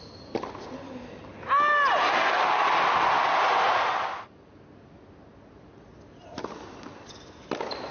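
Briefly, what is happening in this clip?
Tennis rally on a hard court.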